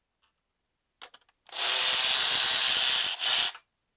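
Handheld cordless power tool running in one burst of about a second and a half, pausing for a moment, then a short second burst, driving a fastener on the engine's timing end. A few light clicks come just before it starts.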